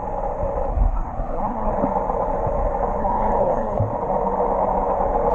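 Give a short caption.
Muffled underwater sound recorded through an action camera's waterproof housing: a steady, dense rush of water with a faint low hum and a few soft knocks.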